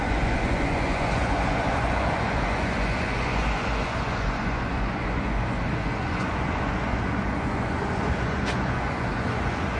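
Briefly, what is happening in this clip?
Steady motorway traffic noise, an even rush of passing cars and trucks at a constant level.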